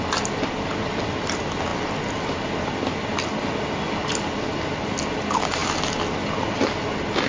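A person chewing crispy fried banana fritters (pisang goreng) with the mouth closed, with short crunches about once a second and a few close together near the end, over a faint steady hiss.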